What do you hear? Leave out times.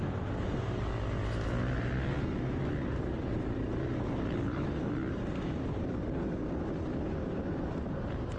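Dirt bike engine running under load through the whole stretch, with heavy wind noise over the microphone.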